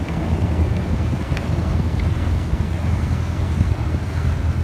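Tour boat's engine running steadily with a low drone, mixed with wind buffeting the microphone and water rushing from the boat's wake.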